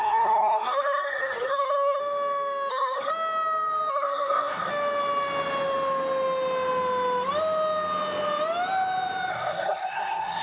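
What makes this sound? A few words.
siren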